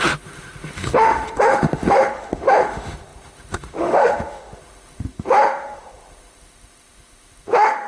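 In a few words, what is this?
dog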